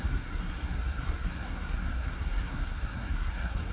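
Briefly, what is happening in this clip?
FlowRider sheet wave: a thin sheet of pumped water rushing steadily over the ride surface right at the camera, a loud, unbroken rush with a heavy low rumble.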